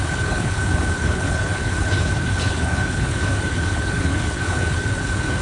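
Steady drone of commercial kitchen ventilation and equipment, a low rumble with a constant high whine over it. Two faint clicks of utensils come near the middle.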